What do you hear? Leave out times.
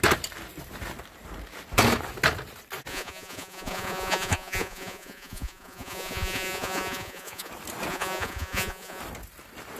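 Footsteps crunching in snow with irregular sharp knocks and scrapes as a person moves about and handles an aluminium ladder against a snow-covered roof edge.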